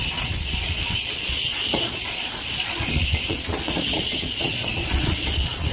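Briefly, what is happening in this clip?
A couch being hauled by hand up over a garage roof edge.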